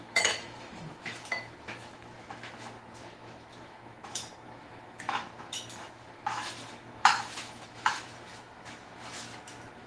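Metal fork and spoon clinking and scraping against an aluminium foil food tray: irregular sharp clicks and short scrapes, with a few louder clinks.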